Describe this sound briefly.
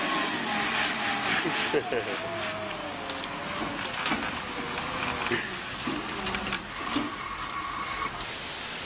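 Heavy truck's engine running hard as its wheels spin on snow.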